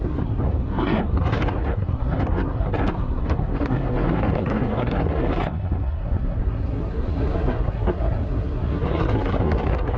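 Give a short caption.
Wind buffeting the microphone of a Suzuki scooter riding at about 40 km/h, a steady low rumble with gusts that come and go, over the scooter's running and road noise.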